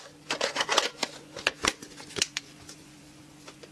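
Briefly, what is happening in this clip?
Panasonic NV-F65 VHS recorder's mechanism and cassettes clicking and clacking.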